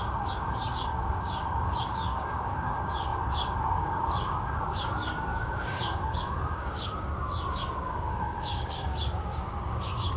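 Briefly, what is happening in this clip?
Emergency vehicle sirens wailing, their slow rising and falling glides overlapping one another, with small birds chirping steadily throughout.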